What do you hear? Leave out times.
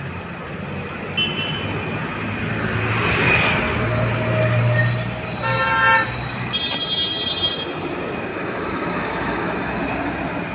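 Busy road traffic: a steady rumble of engines and tyres.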